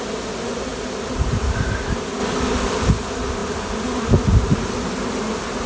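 Steady buzzing hum of a honey bee swarm, many bees flying around the hive box the swarm is being hived into. A few low thumps come through it between about one and a half and five seconds in.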